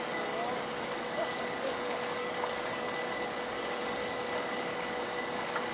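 Fishing boat's engine running steadily, with a constant whine over an even mechanical hiss.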